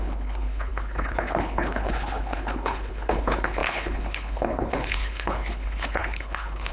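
Cardboard packaging being handled: a black cardboard insert lifted out of an earphone box, with scattered rustles, scrapes and light taps.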